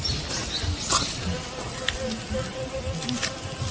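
Honeybee buzzing around the flowers, heard as a thin, wavering hum that grows stronger in the second half. A few faint clicks and soft low knocks come through alongside it.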